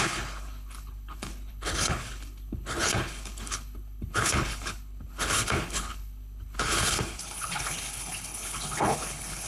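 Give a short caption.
Kitchen food-preparation sounds.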